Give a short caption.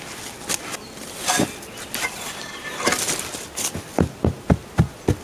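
Dull knocks of loose soil being tamped down around the base of an upright log post.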